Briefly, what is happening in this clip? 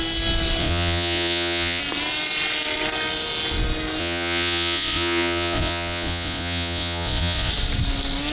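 Motor and propeller of a radio-controlled foam motor glider, a steady whine whose pitch drops and rises several times as the throttle changes. Gusts of wind thump on the microphone now and then.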